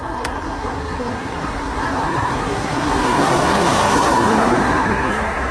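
A BMW 2 Series Gran Coupe driving past, its tyre and engine noise swelling as it approaches, loudest about four seconds in, then falling away. There is a brief click about half a second in.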